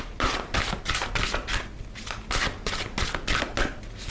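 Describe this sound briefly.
A deck of tarot cards being shuffled by hand: a rapid, irregular run of card snaps and slaps.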